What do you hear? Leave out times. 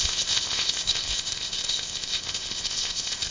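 Bacon pieces sizzling in a small skillet over a campfire: a steady high hiss with scattered pops.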